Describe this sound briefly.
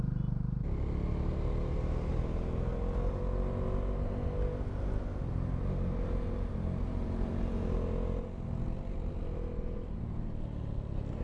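Bajaj Dominar's single-cylinder engine running steadily under way.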